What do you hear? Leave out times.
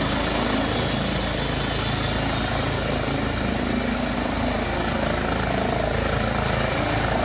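Rescue helicopter's turbine and rotor running loudly on the ground.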